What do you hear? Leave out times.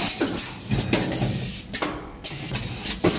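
TYPE-1000 mango peeling machine running: a steady mechanical hum and hiss with frequent short clicks and knocks as its spindles index and its peeling heads work the fruit.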